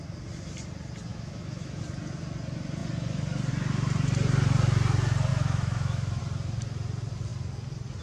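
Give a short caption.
A motor vehicle passing by.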